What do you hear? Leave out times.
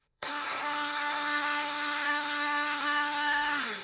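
Handheld oscillating multi-tool with a triangular sanding pad running steadily while sanding a hardwood wing spar flush with the ribs.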